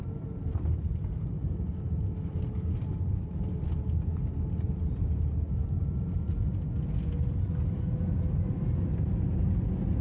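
Airbus A320neo cabin noise on landing: a thump of touchdown about a second in, then a steady low rumble of engines and wheels on the runway with a faint engine whine, growing gradually louder as the aircraft decelerates with its ground spoilers up.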